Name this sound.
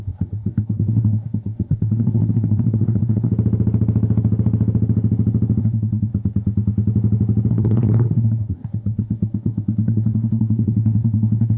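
motorcycle engine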